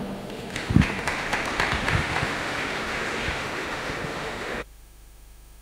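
Audience applauding faintly, picking up about half a second in and cut off suddenly near the end.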